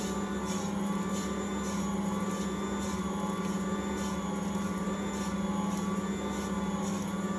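Ankarsrum Original Assistant stand mixer running steadily, its motor humming as the bowl turns and the roller and scraper knead pizza dough, with a faint beat about twice a second.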